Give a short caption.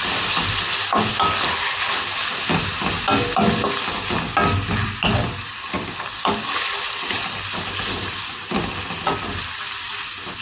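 Diced chicken frying in hot oil in a metal wok, sizzling steadily while a wooden spoon stirs it, knocking and scraping against the pan.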